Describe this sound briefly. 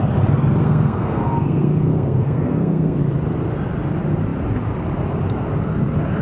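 City road traffic: motor vehicle engines running nearby with a steady low hum over the general noise of the street.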